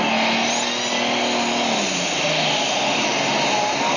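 Super stock pulling tractor's turbocharged diesel engine running at full throttle under the load of the sled, with a thin high whine climbing about a second in. The engine note drops in pitch about two seconds in.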